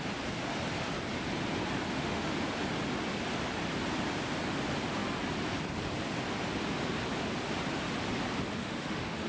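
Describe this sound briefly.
Floodwater rushing through an overflowing dam spillway: a loud, steady rush of churning water that does not let up.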